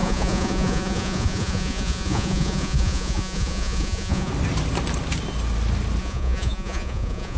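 Steady heavy rain with a deep, constant low rumble underneath, as in a thunderstorm. A few sharp clicks come through about four seconds in and again near the end.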